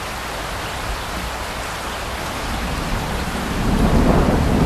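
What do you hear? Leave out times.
Steady rain falling.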